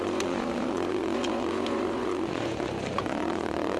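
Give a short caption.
A race quad's engine running hard under throttle in a desert race, with its pitch wavering up and down.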